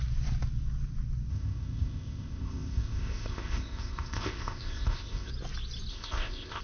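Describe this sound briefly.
Footsteps and scattered short knocks from a handheld camera being moved about, over a steady low rumble of wind on the microphone, with faint bird chirps now and then.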